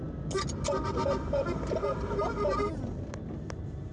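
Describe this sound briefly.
Car engine and road noise heard from inside a moving car.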